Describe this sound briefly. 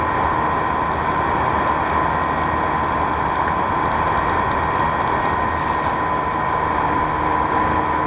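Motor and propeller of a radio-controlled P-51D Mustang model heard from its onboard camera in a long climb: a steady high whine over constant rushing wind noise.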